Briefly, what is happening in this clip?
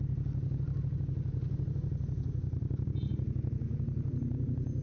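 Yamaha MT-07's parallel-twin engine running under the rider.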